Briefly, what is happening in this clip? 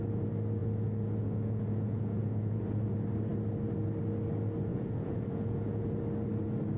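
Turboprop engine and propeller heard from inside the passenger cabin in flight: a loud, steady drone with a strong low hum and a few higher steady tones, unchanging throughout.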